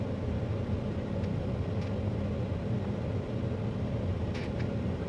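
Steady low background hum with no speech, marked by a few faint short ticks about two and four and a half seconds in.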